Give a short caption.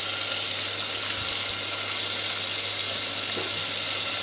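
Chopped tomatoes and brinjal sizzling in hot oil with onions in an aluminium pressure cooker: the tempering (vaghar) stage of cooking.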